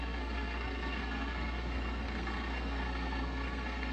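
Steady low mechanical hum of a running machine, even and unchanging, with a few faint steady whines above it.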